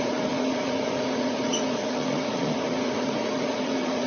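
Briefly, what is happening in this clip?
Steady electric machine hum, a drone of several steady low tones over an even hiss, with a couple of faint clicks.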